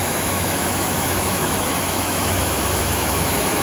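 Water pouring over a reservoir dam's overflowing spillway, a steady rushing sound with a deep low rumble.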